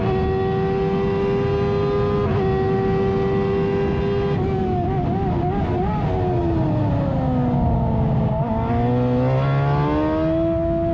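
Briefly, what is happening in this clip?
Onboard sound of an F1000 open-wheel race car's 1000 cc motorcycle-derived engine at racing speed, heard over wind and road noise.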